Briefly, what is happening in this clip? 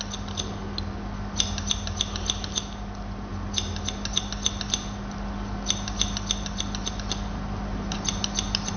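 Barber's scissors snipping hair over a comb in quick runs, working scissor-over-comb to start a taper.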